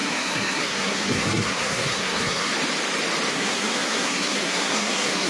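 Steady rushing of a jungle stream and its small waterfall spilling over rocks, running full. About a second in there is a brief low rumble on the microphone.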